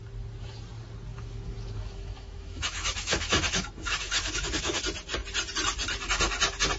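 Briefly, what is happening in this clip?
A paintbrush scrubbing and dabbing oil paint onto a canvas panel.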